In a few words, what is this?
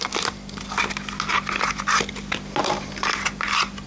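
plastic bag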